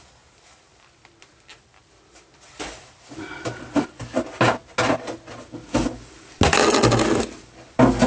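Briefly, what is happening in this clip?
Irregular knocks, rustles and clicks of a clear plastic siphon hose and a plastic gas can being handled while a gasoline siphon is being started.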